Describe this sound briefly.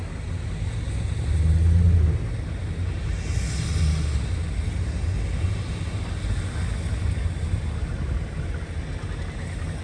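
Pickup truck engine pushing snow with a Boss V-plow, a low rumble that grows louder and works harder during two stretches.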